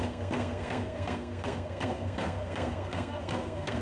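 Dene hand game drummers beating hide frame drums together in a steady, driving rhythm, about two and a half beats a second, with voices singing along over the drumming.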